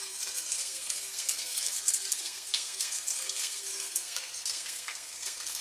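Oil sizzling lightly in a frying pan under a bread round filled with sautéed peppers and onion: a steady fine hiss with many small crackles.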